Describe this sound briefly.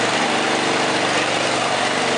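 Small garden tractor engine running steadily under load as it pulls a weight sled, its pitch wavering a little.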